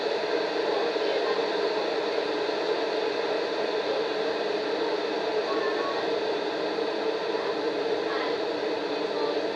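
A steady, even hum from a household appliance running, with no change in pitch or level.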